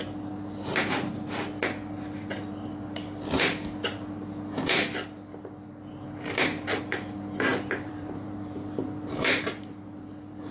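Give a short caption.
Kitchen knife slicing through raw carrot and striking a plastic cutting board.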